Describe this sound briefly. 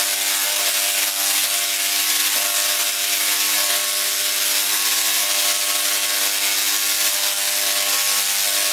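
A 3.5-million-volt Tesla coil firing arcs, giving a loud, steady buzzing crackle at a fixed pitch.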